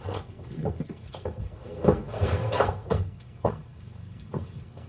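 Hands winding fine copper magnet wire onto a small Mini 4WD motor armature close to the microphone: irregular clicks, taps and rubbing, busiest around the middle.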